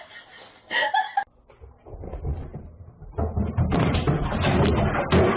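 A cat knocking a flat-screen television off its stand: loud clatter and repeated thumps starting about three and a half seconds in.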